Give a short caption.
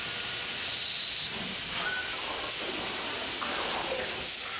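HORKOS NS70 multi-tasking machining center running a cut, with a steady loud hiss of coolant spray and scattered short knocks.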